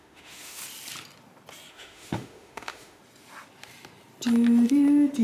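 A tablet-sized device is slid into a felt sleeve: soft rustling and scraping with a few light clicks. From about four and a half seconds in, a woman hums a short tune in steady held notes that step up and down.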